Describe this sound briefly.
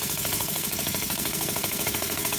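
Model oscillating-cylinder steam engine on boiler steam.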